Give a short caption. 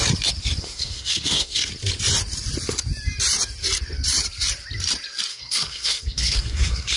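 Wooden digging stick scraping and jabbing into damp sand while hands scoop sand out of the hole, as a run of short, irregular scrapes.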